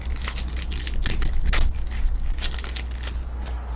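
Wrapper of a Topps Star Wars trading-card pack crinkled and torn open by hand, a quick run of crinkles and rips that is loudest in the middle and eases off near the end.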